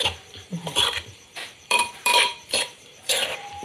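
Mixing a wet mushroom laab in a clay mortar: irregular knocks and clinks against the mortar, about seven in four seconds.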